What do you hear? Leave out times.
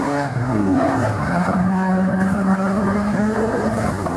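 Several compact figure-eight race cars' engines running hard together. Their overlapping pitches rise and fall as the cars accelerate and lift around the track.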